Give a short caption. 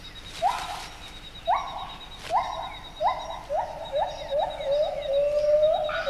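Gibbon calling: a run of short rising whoops that come faster and closer together as the call builds, over a steady, fast-pulsing high buzz.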